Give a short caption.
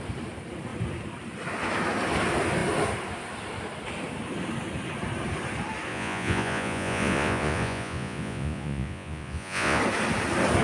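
Small sea waves breaking and washing up a beach.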